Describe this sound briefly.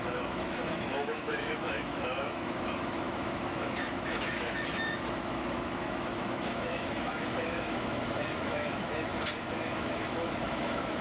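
Steady hum of ship's ventilation and machinery in a warship's bridge, with faint voices in the background.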